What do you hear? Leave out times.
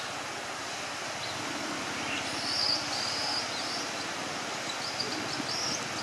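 Outdoor ambience dominated by the steady rush of a nearby river.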